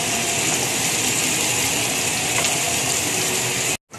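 Tofu slabs frying in oil in a small pan, a steady sizzle. About four seconds in it cuts off abruptly, and a sharp click follows.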